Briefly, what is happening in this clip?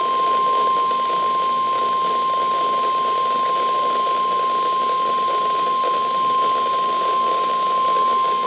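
NOAA Weather Radio warning alarm tone (1050 Hz) from a weather alert radio's speaker.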